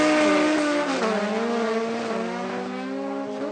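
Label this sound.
race car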